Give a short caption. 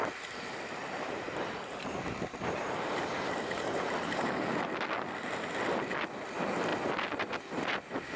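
Wind buffeting the camera microphone as it moves along the street, over a steady rolling rush.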